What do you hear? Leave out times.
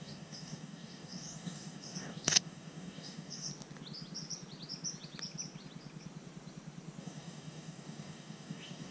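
Camera shutter firing.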